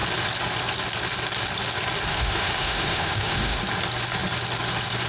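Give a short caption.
Steady sizzling and crackling of frying: ground-pork burger patties cooking in butter in a skillet.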